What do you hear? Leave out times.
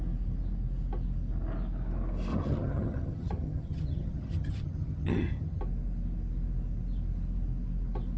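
Gas torch brazing copper refrigerant pipe joints on an air-conditioner compressor.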